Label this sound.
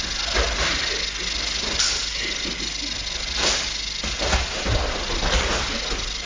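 body falls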